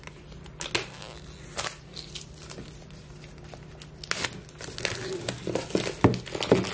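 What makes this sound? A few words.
plastic wrap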